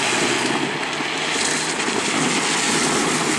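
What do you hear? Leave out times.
Drift trikes' hard plastic rear wheels rolling and sliding on asphalt, a loud steady rushing scrape mixed with wind on the microphone.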